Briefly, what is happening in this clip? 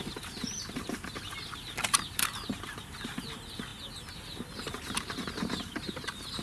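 Domestic chicks peeping continuously, many short high cheeps each dropping in pitch, with scattered light clicks and rustles of a plastic mesh net being handled.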